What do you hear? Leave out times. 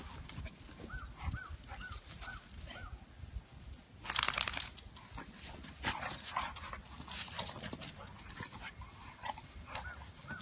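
Two dogs playing rough in snow: scattered scuffles and footfalls.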